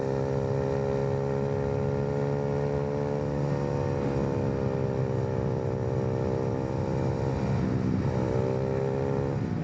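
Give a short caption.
Trail motorcycle engine under way, heard from the rider's seat.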